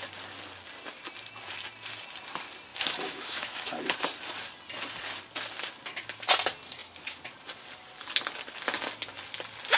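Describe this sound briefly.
Plastic bubble wrap crinkling and crackling as hands press and fold it around a typewriter, with irregular sharp crackles.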